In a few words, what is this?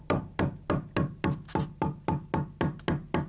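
hammer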